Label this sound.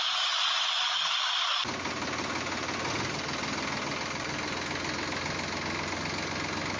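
tractor engine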